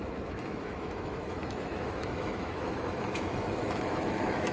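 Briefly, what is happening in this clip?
Lionel LionChief O-gauge model diesel locomotive running on track: a steady rumble of its motor and wheels that grows louder as it comes close, with a few light clicks.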